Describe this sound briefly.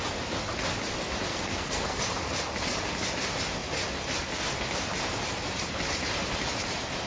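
A long freight train's wagons rolling past at close range, a steady clickety-clack of wheels over the rail joints.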